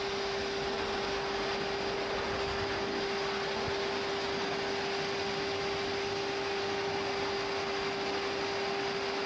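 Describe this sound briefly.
Numatic George wet-and-dry vacuum running steadily, its motor whine holding one constant pitch over the rush of the suction air, as its floor tool is worked over artificial grass.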